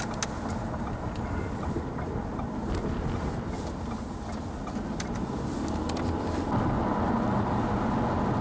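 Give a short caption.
Steady engine and tyre noise heard from inside a car driving on a snowy highway.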